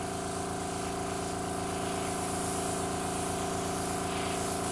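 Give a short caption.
Airbrush spraying black food colour through a cake stencil.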